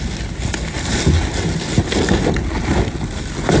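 Wind buffeting the microphone, a steady rumbling noise, with crinkling and knocking from plastic grocery packaging being handled; several sharp clicks, the loudest near the end.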